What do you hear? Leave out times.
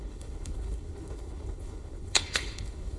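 Wood campfire crackling: sharp, irregular pops and snaps, a few of them louder, over a steady low rumble.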